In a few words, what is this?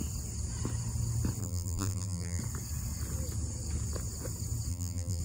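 insects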